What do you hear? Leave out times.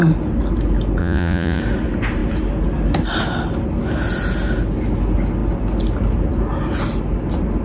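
Close-up chewing and lip-smacking of a mouthful of food, many small wet clicks.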